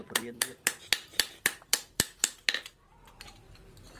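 Hand hammer striking red-hot steel on a post anvil, forging a chisel blade: a steady run of sharp metallic blows, about four a second, that stops a little under three seconds in.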